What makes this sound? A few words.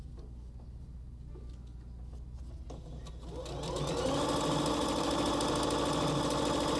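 sewing machine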